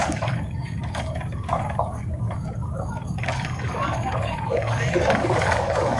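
Zoo toy train running on its narrow-gauge track: faint, irregular clicks of the wheels over the rail joints, over a low steady rumble.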